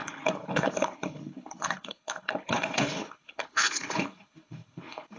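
Irregular clicks, taps and rustling, like things being handled at close range, with a couple of sharper knocks about a half and two and a half seconds in.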